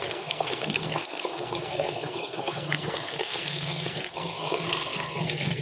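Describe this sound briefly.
Battered banana pieces deep-frying in hot oil in a wok, a steady sizzle.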